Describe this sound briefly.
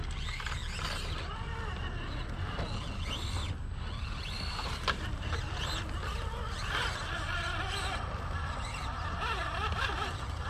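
Small 1/24-scale RC rock crawler (Axial SCX24) with its electric motor and gears whining as it crawls up rock, over a steady low rumble.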